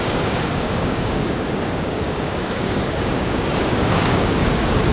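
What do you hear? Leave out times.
Ocean surf: waves breaking and washing in.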